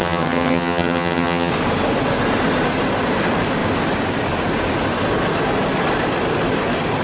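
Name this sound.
freight train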